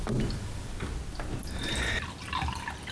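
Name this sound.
pouring liquid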